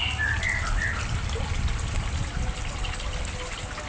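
Water trickling steadily, with a few short high chirps in the first second.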